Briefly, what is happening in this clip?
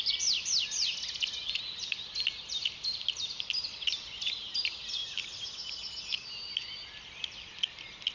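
Songbirds singing in bouts of fast, high, repeated trilling notes.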